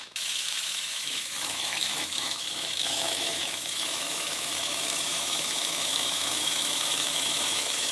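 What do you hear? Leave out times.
Thinly sliced beef being tossed by hand in marinade in an enamel bowl: wet squishing and rustling.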